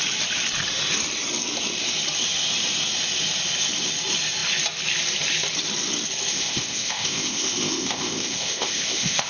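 Kitchen faucet running steadily, its stream splashing over a bottle-brush air gap cleaning tool and pouring into the garbage disposal opening of a stainless steel sink.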